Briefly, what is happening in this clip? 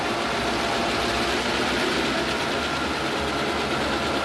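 Chicago Central diesel locomotives passing close by, their engines running loud and steady as they pull a coal train out under load.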